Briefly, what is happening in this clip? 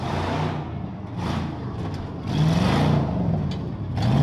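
Rough truck's engine revving hard and easing off over and over, its pitch climbing and falling several times.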